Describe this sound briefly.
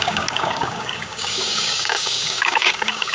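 Scuba breathing heard underwater.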